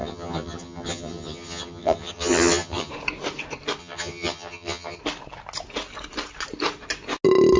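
ASMR eating sounds of fried rice being chewed: close, wet chewing and smacking with many small crisp clicks, and a louder noisy rush about two and a half seconds in. Near the end comes a loud, steady buzzing tone lasting about a second.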